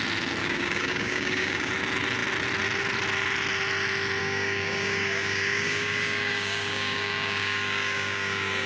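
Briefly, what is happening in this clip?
Pulling truck's engine, a modified Ford pickup's, running at full throttle while it drags a weight-transfer sled.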